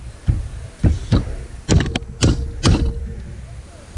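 A plastic-faced mallet lightly tapping an 11 mm socket to seat a valve stem seal onto the valve guide of an LS cylinder head: about seven short knocks in the first three seconds, over a low hum.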